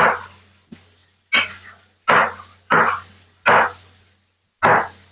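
Kitchen knife chopping cucumber on a wooden cutting board: about seven separate chops, each a sharp knock of the blade on the wood, at an uneven pace of roughly one every second or less.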